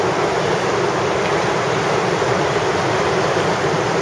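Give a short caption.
River water rushing steadily over shallow rapids, an even, unbroken hiss.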